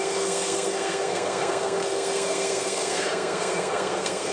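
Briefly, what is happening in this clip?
Household vacuum cleaner running, a steady motor hum with a constant whine. A hiss swells and fades over and over as the floor nozzle is worked across a carpet.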